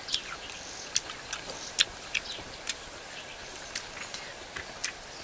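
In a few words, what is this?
birds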